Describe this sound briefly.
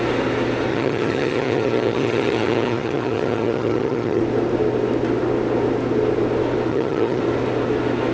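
Steady mechanical hum with a whirring, rushing noise that holds level throughout.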